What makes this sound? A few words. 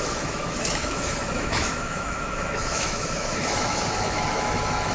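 bag sewing machine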